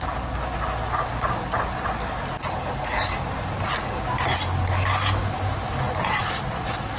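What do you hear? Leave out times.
A metal fork stirring and mashing a stiff banana and oat-flour dough on a plate. Repeated scrapes and clinks sound as the fork hits the plate.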